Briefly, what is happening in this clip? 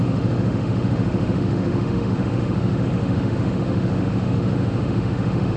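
Mobile crane's engine running steadily, heard from inside the operator's cab.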